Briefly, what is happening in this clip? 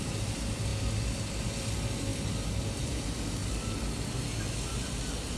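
Fillet steak skewers sizzling on a red-hot grill.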